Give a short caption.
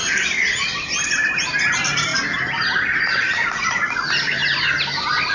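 Many caged white-rumped shamas (murai batu) singing at once: a dense chorus of overlapping whistles, chirps and trills.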